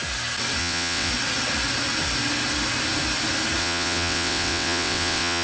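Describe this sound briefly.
Cooling fans of a Zbaitu S60 30 W diode laser module, its air-assist pump and the enclosure's exhaust fans running together.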